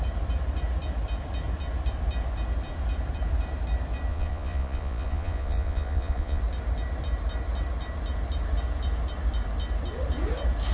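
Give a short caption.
Steady, deep rumble of a freight train's diesel locomotives running at the blocked crossing.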